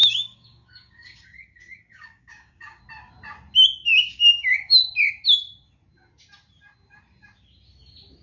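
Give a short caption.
Oriental magpie-robin singing.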